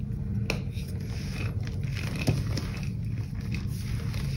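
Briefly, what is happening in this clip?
Hand crumbling, scooping and squeezing dry chunks of Comet cleanser powder in a ceramic sink: many small scattered crunches and crackles as the clumps break, over a low steady hum.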